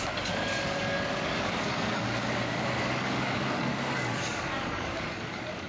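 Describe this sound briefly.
Diesel lorries drive past with engines running while drivers sound loud air horns.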